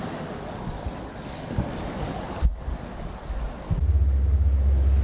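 Rushing river water inside a dark tunnel, a steady noisy wash. From about three and a half seconds in, a louder low rumble of wind buffeting the microphone joins it.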